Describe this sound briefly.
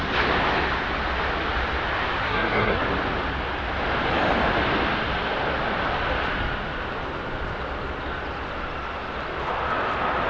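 Airbus A350 jet airliner's engines and airframe as it touches down and rolls out along the runway: a steady jet rush that swells and eases several times, with a faint whine over it.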